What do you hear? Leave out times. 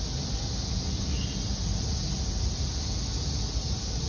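Steady outdoor ambience: an even high hiss over a low rumble.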